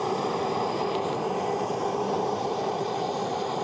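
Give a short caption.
Twin kerosene turbine engines of a 1/5.75-scale Skymaster F/A-18 Hornet model jet running steadily, with a high, constant turbine whine over the noise.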